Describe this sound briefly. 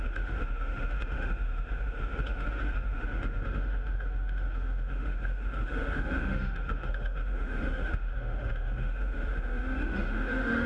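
Holden Torana dirt-track race car's engine at racing speed, heard from inside the cockpit: a loud, constant rumble, with the revs rising and falling a few times.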